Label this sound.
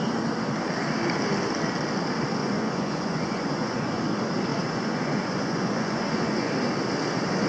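ship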